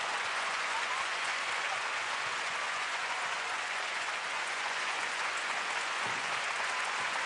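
Large arena crowd applauding steadily, a sustained ovation of many hands clapping.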